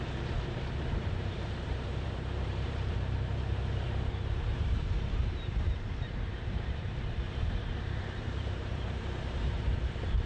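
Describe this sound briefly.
Boat engine running steadily, a low hum, with a hiss of wind and water around the hull.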